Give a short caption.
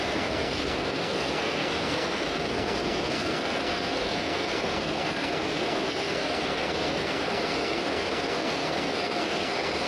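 Crushed rock pouring steadily from a loading conveyor chute into an open steel freight wagon, a continuous rushing noise with the conveyor running.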